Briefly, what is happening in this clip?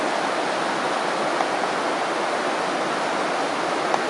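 Shallow river running steadily over stones: a constant rushing of flowing water.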